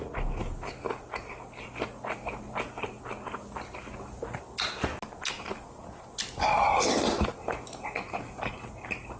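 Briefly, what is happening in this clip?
Close-miked eating sounds: wet chewing and lip smacks on rosé tteokbokki.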